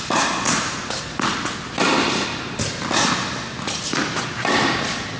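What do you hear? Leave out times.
Tennis balls struck by a racket and bouncing on an indoor hard court during a rally: a steady run of sharp hits and bounces, each ringing briefly in the large hall.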